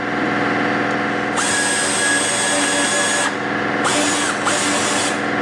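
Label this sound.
power drill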